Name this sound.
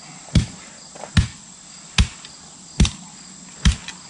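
hand tamper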